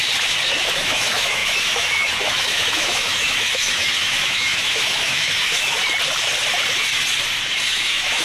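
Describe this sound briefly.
A large flock of budgerigars chattering: a dense, steady mass of short chirps.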